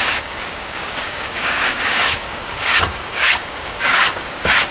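Salt being scrubbed across the bottom of a cast iron skillet with a baked potato: a run of gritty back-and-forth scraping strokes that get louder and quicker in the second half, with a couple of light knocks.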